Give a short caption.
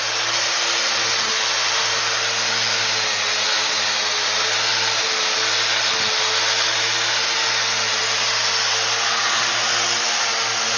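Electric angle grinder running steadily at speed while dry-polishing a marble floor with an 800-grit resin diamond polishing pad, the motor's whine wavering slightly in pitch over the hiss of the pad on stone.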